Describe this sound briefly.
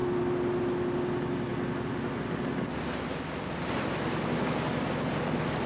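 Fishing boat under way: its engine runs with a steady hum beneath the rush of water churned up in its wake, along with wind noise.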